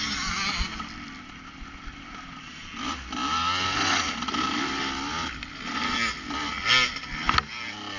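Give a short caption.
Off-road racing motorcycle engine under hard riding, its pitch rising and falling again and again as the throttle is opened and shut, with wind noise and occasional knocks throughout.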